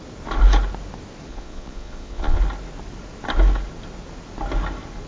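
Kickstarter of a WSK 125 single-cylinder two-stroke motorcycle being kicked four times, each kick a short thump with a brief rattle from the engine turning over. It does not catch and run.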